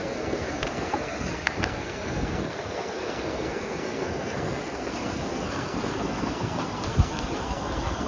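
Fast-flowing shallow river running over stones: a steady rushing hiss of water, with a couple of brief knocks.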